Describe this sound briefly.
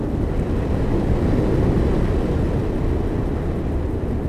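Wind rushing over the microphone of a camera on a tandem paraglider in flight.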